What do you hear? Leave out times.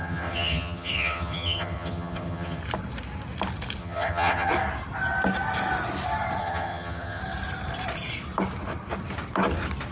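Chickens clucking and calling on and off, with a few sharp knocks.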